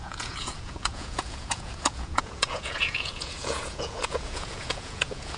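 A person chewing steamed cow lung with the mouth open: wet smacking clicks at an irregular pace.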